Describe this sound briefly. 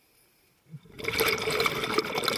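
Scuba regulator exhaust bubbles from the diver holding the camera, heard underwater.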